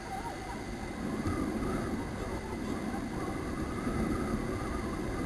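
Steady engine and road noise from a motor scooter riding along a street, picked up by a camera mounted on the scooter.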